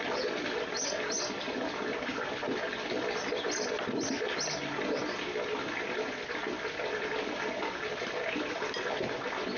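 A small bird chirping short high notes in twos and threes over a steady hiss, with a few light handling clicks and knocks.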